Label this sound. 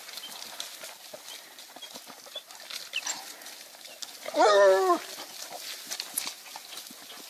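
dog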